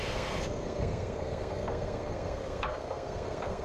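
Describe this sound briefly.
An engine running steadily at a constant speed, with a few light metallic clicks over it.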